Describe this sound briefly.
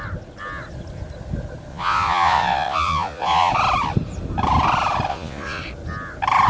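Sarus cranes trumpeting: a few short calls.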